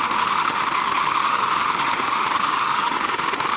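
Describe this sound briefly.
Small RC car's motor and drivetrain whining loudly and steadily as the car drives along pavement, heard close up from a camera riding on the car.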